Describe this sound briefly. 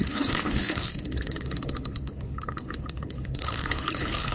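Spinning reel being cranked to bring in a hooked fish: its gears whir with rapid fine clicking that comes in spells. A low steady hum runs underneath.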